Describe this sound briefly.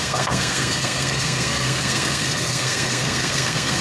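Sharp clicks and knocks of a plastic salt-container lid and a wooden spoon against a stainless steel cooking pot.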